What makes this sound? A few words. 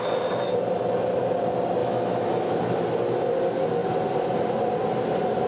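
band saw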